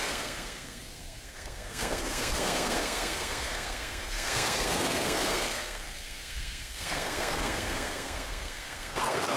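Small sea waves washing in the shallows, a steady hiss of water that swells and eases several times.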